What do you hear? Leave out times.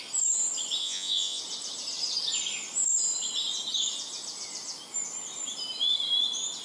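A chorus of small songbirds singing together, many overlapping chirps, trills and quick whistled phrases with no pause.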